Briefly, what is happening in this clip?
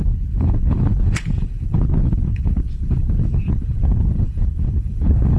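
Wind buffeting an outdoor camera microphone as a loud, uneven low rumble.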